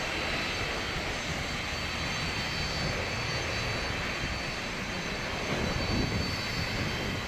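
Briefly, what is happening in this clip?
Jet airliner taking off.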